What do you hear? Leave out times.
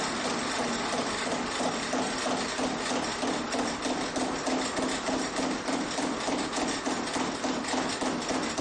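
Homemade gravity flywheel-and-lever machine running.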